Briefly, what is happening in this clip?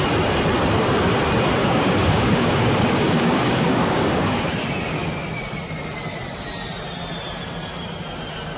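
F-35B Lightning II jet in a vertical landing.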